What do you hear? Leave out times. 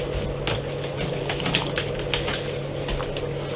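Scattered small clicks and light knocks, like small objects being handled, over a steady low hum.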